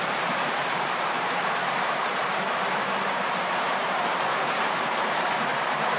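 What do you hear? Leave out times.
Model trains running on a layout's track: a steady rushing noise of metal wheels rolling on the rails, with no clear motor whine.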